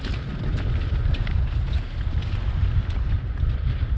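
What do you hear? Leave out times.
Wind buffeting the camera's microphone outdoors.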